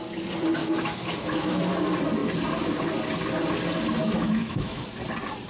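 Water running steadily from a tap, turned on at the start and tailing off near the end.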